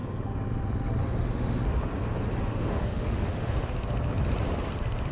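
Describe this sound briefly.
Motorcycle engine running steadily while riding on the road, with wind noise on the helmet-mounted microphone.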